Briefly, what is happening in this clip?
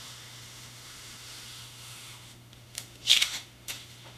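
Craft knife with an Excel blade slicing through foam board on a self-healing cutting mat: a faint steady scraping hiss.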